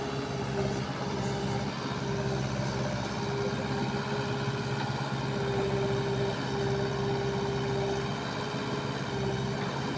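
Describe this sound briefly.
Diesel engine of a Manitou backhoe loader running steadily under load while the machine is stuck in deep mud and working its bucket and arm to free itself.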